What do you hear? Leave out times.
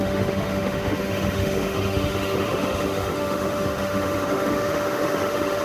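Motorboat engine running at a steady speed with a constant hum, over the rush of water and wind noise. The tone of the noise shifts abruptly a few times.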